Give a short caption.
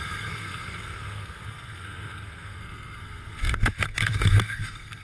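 Wind rushing over a skydiver's helmet-camera microphone under canopy.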